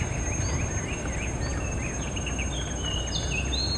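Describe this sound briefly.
Insects keeping up a steady high-pitched drone.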